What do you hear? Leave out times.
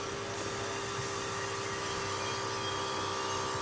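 Mercury outboard motor running steadily at towing speed, with a constant rush of wind and water.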